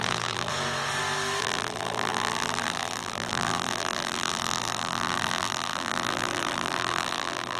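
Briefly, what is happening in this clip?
Mud trucks' engines running loud and revving, the pitch climbing and falling with the throttle several times.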